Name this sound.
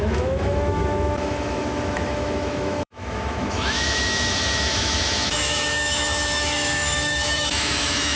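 table saw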